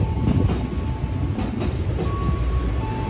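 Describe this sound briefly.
Container freight train of flat wagons running through at speed: a loud, steady rumble of wheels on rail, broken by short high squeals from the wheels.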